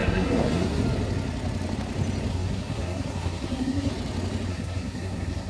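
Yamaha Ténéré 700 parallel-twin motorcycle engine idling steadily, slowly fading down in level.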